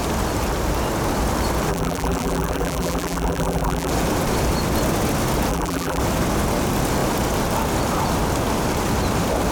Tempelhofer Feld, Berlin, Deutschland - dry leaves
at the poplar trees, dry leaves rattling
(Sony PCM D50)
Berlin, Germany, 29 December 2015, 15:40